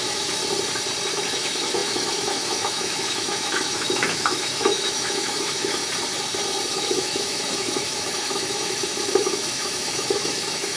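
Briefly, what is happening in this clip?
Bathroom sink tap running steadily, an even rushing hiss of water, with a few small clinks over it.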